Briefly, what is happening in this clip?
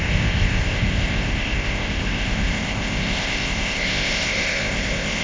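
Steady drone of heavy diesel engines: a tracked excavator working as it digs mud, and a dump truck pulling up beside it.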